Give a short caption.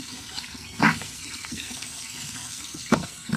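Water from a garden hose nozzle pouring steadily into a plastic tub, with a few short sharp knocks.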